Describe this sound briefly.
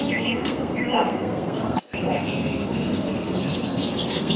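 Assorted birds chirping and calling: many short high chirps and several descending whistled call series, over a steady background hiss of ambient noise.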